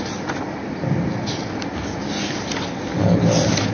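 Paper pages of a book being leafed through, with a louder rustle and handling bumps near the end, over a steady low background rumble.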